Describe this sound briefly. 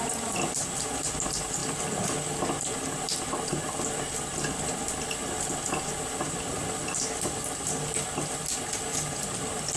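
Thin stream of water running steadily from a kitchen tap into a sink, with frequent irregular small splashing ticks as a cat laps from the stream.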